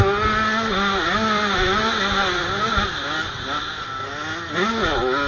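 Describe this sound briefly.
KTM 85 SX's small two-stroke single-cylinder engine revving hard under a rider, its pitch constantly rising and falling with throttle and gear changes.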